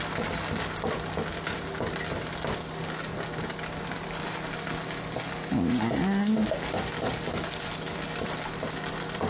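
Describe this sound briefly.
Eggs and rice noodles frying in a hot nonstick pan with a steady sizzle, while a wooden spatula stirs and scrapes, scrambling the eggs. Small clicks of the utensils on the pan run throughout.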